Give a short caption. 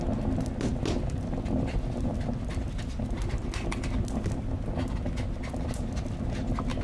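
Kitchen knife peeling raw potatoes by hand: light scrapes and scattered sharp clicks, over a faint steady hum.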